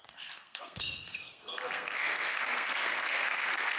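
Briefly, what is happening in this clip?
Table tennis rallies: the ball clicks in quick runs off the bats and table.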